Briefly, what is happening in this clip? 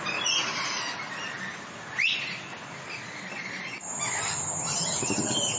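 Parrots chirping.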